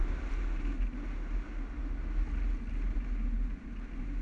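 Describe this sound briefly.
Toyota Land Cruiser driving over desert sand dunes: a continuous low rumble of engine and tyres that rises and falls in level as it drives on.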